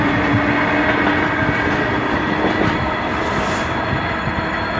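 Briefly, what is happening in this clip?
Russian electric commuter train (elektrichka) pulling away from a station, its running noise slowly fading as it recedes.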